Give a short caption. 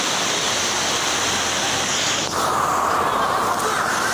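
Fast-flowing floodwater rushing down a flooded street in heavy rain, a loud, steady rush of water.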